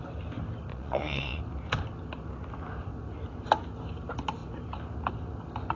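Scattered light clicks and taps of a spoon and plastic cups and a squeeze bottle being handled while batter is stirred and poured, the sharpest about three and a half seconds in, over a low steady hum.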